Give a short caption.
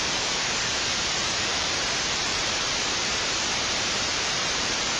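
Loud, steady static hiss, like white noise, with no pitch or rhythm.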